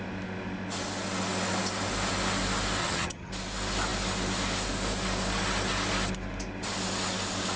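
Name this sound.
airbrush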